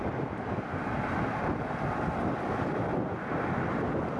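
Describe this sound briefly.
Wind buffeting the microphone over the steady running of an approaching GB Railfreight Class 66 locomotive's two-stroke diesel engine as it hauls a freight train.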